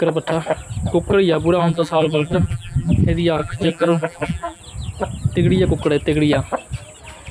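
Chickens clucking in quick, repeated short calls.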